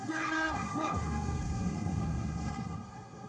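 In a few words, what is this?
car horn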